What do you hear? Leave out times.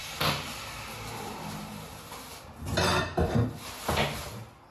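Pry bar levering at ceramic wall tiles, giving irregular knocks and scrapes as the tiles are worked loose from the wall.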